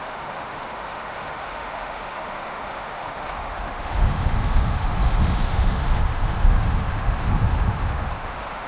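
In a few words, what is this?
insect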